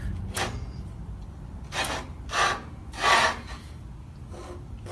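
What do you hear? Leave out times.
Hand deburring tool scraping the cut edges of a thick steel plate: a series of short, irregular scrapes as the blade shaves burrs off the steel.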